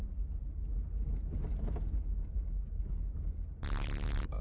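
Steady low rumble of a car's engine and road noise heard inside the cabin, with a loud, brief yell from the driver about four seconds in.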